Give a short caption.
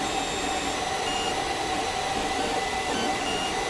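Creality CR-10 3D printer printing: a steady whir of its fans, with short high whines at changing pitches from the stepper motors as the print head moves.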